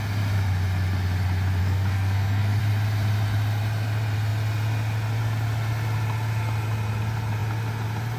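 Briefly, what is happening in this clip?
Komatsu crawler bulldozer's diesel engine running steadily under load as it pushes soil, a deep, even drone.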